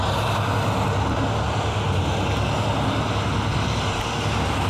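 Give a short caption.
John Deere tractor's diesel engine running steadily as it pulls a Pöttinger rotary grass rake through cut grass.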